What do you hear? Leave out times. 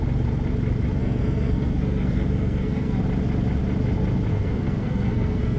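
Kia Rondo's exhaust idling steadily, heard close to the tailpipe: an even low engine hum that does not rise or fall.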